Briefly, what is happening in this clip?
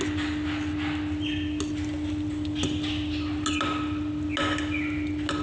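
A metal fork clinking and tapping against a glass baking dish as eggplant is pressed flat into beaten egg.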